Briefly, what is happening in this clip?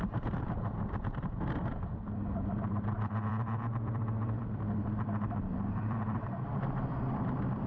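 IAME KA100 two-stroke kart engine heard from onboard the kart, its pitch rising under throttle and dropping off again, over and over, as the kart accelerates and brakes through the corners.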